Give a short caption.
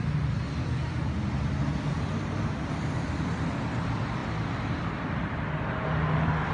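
Street traffic.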